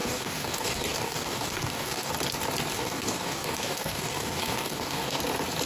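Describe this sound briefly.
Torrential rain pouring down steadily: a dense, even hiss of downpour speckled with the clicks of individual drops striking surfaces.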